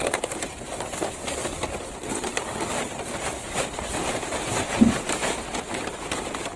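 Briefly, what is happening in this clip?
Brown paper bag crinkling and dry lavender stalks rustling as a bunch of cut lavender is pushed down into the bag.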